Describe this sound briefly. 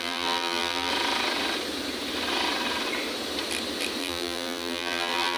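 Industrial overlock sewing machine running in three short bursts, the first the longest, as it stitches a test seam after its looper tension and knife position have been adjusted to narrow the stitch.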